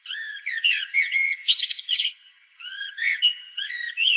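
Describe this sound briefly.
Common blackbird (Turdus merula) singing: six phrases of fast, high, twittering notes that rise and fall, separated by short pauses.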